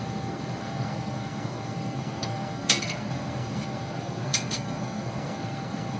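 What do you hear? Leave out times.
A long steel ladle clinking and scraping against an iron karahi.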